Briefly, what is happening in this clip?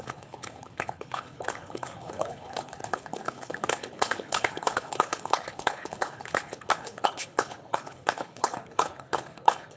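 Hand clapping from a line of players.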